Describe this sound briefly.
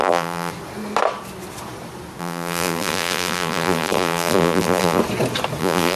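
Scattered clinks and clatters of hand tools and brake parts being handled during a brake job.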